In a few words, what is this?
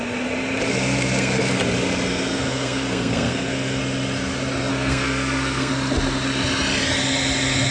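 robot vacuum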